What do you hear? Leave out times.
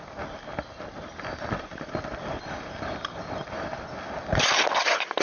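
Footsteps through grass and rustling handling noise close to the microphone.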